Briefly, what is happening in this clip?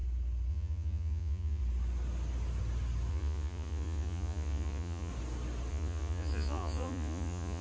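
Chevy 350 small-block V8 running at idle on a fresh set of spark plugs, steady and even.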